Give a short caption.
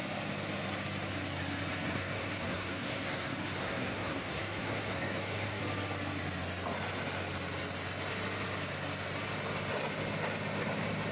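Excavator-mounted vibratory pile hammer driving a steel sheet pile with a steady, even hum.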